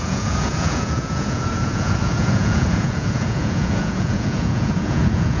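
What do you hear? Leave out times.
Jet engines of a Boeing 757 airliner at takeoff thrust.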